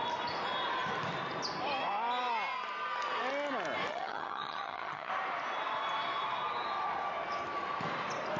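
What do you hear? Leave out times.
Indoor volleyball play in a large hall: sneakers squeaking on the sport-court floor in short rising-and-falling chirps, scattered sharp hits of the ball, and a steady din of players and spectators calling and chattering.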